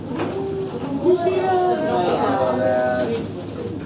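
Speech only: students talking among themselves in a classroom, several overlapping voices.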